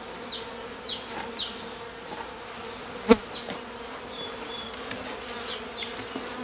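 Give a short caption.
Honeybees buzzing around an opened hive in a steady hum. A few sharp knocks come through it.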